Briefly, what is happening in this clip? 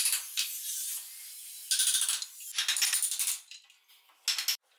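Irregular clinks and sharp taps of hand tools and hardware as wooden stair balusters are fitted.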